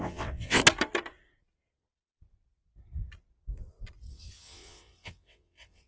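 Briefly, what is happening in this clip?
Wooden tomato stakes knocking and clattering as they are handled.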